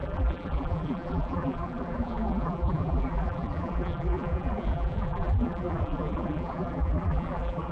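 Steady outdoor background noise: an even, low rumble and hiss with a few faint chirps.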